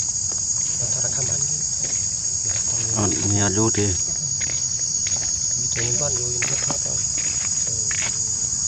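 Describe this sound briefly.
Steady, high-pitched chorus of insects.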